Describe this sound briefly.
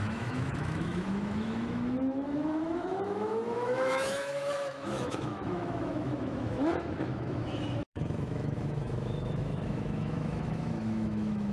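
Supercar engines revving hard as the cars accelerate past, in a run of short clips. The engine note climbs steeply in long rising sweeps.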